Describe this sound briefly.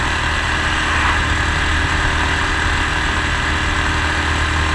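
Honda Super Cub C125's single-cylinder four-stroke engine running at a steady cruise, under a constant rush of wind and road noise.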